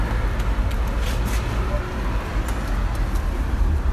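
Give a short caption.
Wash mitt rubbing over a foam-covered car body, with a scatter of small clicks, over a steady low rumble.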